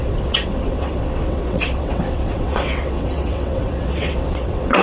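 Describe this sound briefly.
Close-miked eating sounds: scattered wet clicks and lip smacks while chewing and tearing at a glazed whole chicken.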